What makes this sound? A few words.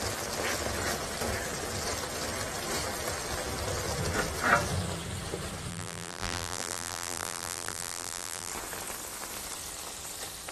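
simmering syrup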